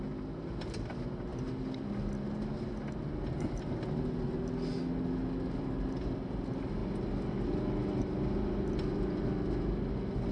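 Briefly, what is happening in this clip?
Vehicle driving on a rough gravel and dirt road, heard from inside the cabin: a steady low rumble of engine and tyres, the engine note rising and falling with speed, with occasional knocks and rattles from bumps.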